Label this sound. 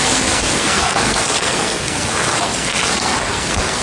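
waves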